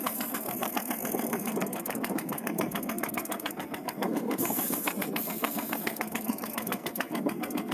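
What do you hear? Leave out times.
Fishing boat's engine running steadily at idle, a fast even pulsing with a low hum.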